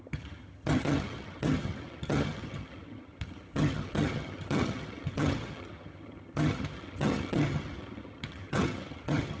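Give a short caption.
Fireworks going off in quick succession.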